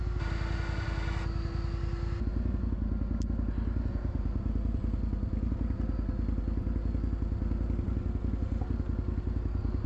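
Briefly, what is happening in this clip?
Can-Am ATV's Rotax V-twin engine running, heard from the rider's seat.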